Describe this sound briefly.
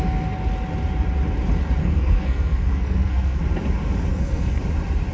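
A car driving on city streets: a steady low rumble of engine and road noise.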